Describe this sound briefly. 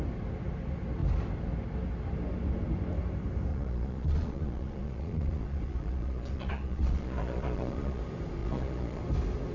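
Inside a JR 381-series limited express car: a steady rumble of the train running, with wheel knocks over rail joints coming at shortening intervals as it gathers speed.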